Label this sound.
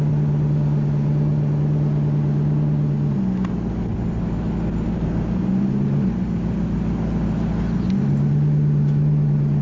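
car engine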